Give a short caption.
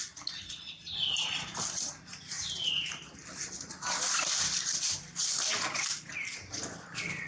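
Macaques shrieking in a fight with a dog: repeated high calls that slide down in pitch, mixed with rustling and scuffling through dry leaves.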